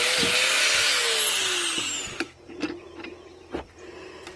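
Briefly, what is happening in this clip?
Angle grinder with a cup wire brush scouring dirt and rust off an old axe head, its motor pitch dipping again and again as it works.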